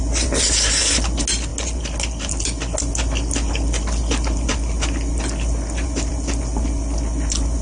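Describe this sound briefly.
A metal spoon clinking and scraping on a ceramic plate while food is mixed and eaten.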